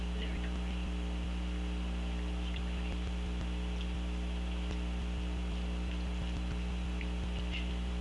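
Steady electrical mains hum, the loudest thing throughout, with a few faint scattered clicks of a Chihuahua–rat terrier mix licking peanut butter and marshmallow cream off a glass plate.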